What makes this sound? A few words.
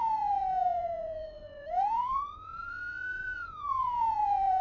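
siren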